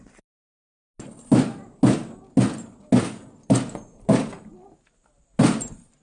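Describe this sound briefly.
Hammer blows on a loose sheet-metal car body panel.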